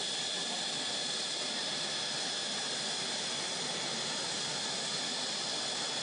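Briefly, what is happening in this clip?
Mitsubishi F-2's single General Electric F110 turbofan running on the ground during an engine run-up: a loud, steady jet noise with high whining tones, holding even throughout.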